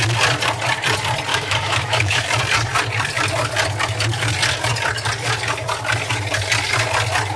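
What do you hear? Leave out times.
Cement mixer running steadily with a low hum, its turning drum churning clothes in soapy water, which sloshes and splashes out of the mouth, with a rattle.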